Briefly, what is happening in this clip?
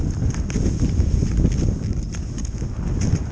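Skis scraping and chattering over packed snow on a downhill run, with irregular sharp clicks and clatter, over heavy wind rumble on the camera's microphone.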